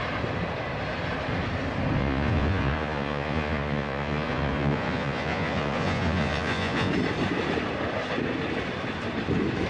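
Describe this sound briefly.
Double-stack intermodal freight train rolling past, its steel wheels running on the rails under loaded container well cars.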